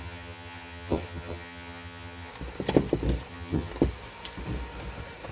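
Knocks and clatter of a voltage stabilizer's open sheet-metal case and its transformer being handled and shifted by hand: a single knock early, a quick cluster of knocks about two and a half seconds in, and a few more thumps after it.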